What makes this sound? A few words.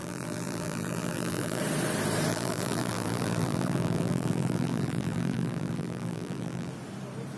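motor vehicle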